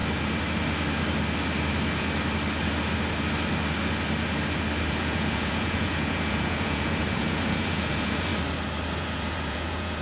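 Heavy vehicle engines running steadily, with a deep hum and a constant thin whine over the noise. The whole sound eases slightly about eight and a half seconds in.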